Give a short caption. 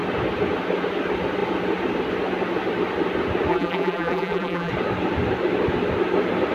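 A steady mechanical hum with one low, unchanging tone under an even rushing noise.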